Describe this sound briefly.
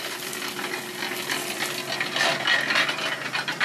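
Sugarcane juice mill (moenda) running, its iron gears and rollers clattering and rattling as stalks of cane are crushed. The clatter swells in three louder stretches.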